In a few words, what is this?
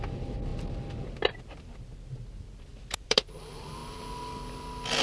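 wood lathe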